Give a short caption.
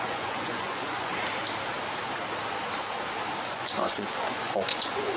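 Birds chirping.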